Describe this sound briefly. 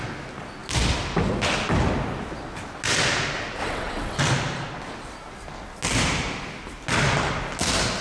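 Futnet ball being kicked and bouncing on a wooden sports-hall floor during a rally: a series of about ten sharp thuds at irregular intervals, each echoing in the hall.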